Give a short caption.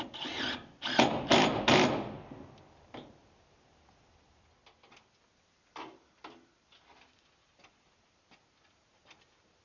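Metal knocks and clicks from handling and fitting sections of stainless wood-stove pipe.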